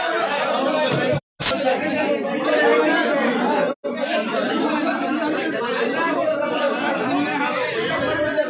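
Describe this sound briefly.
Several people talking at once, overlapping in a large hall.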